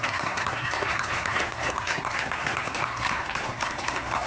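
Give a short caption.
A small audience applauding.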